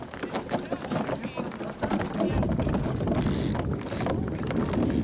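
DN iceboat's steel runners scraping over lake ice with a dense crackle of small clicks, swelling into a louder rumble and hiss from about halfway through as the boat picks up speed.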